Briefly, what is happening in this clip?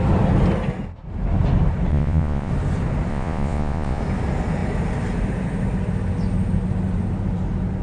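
Car driving.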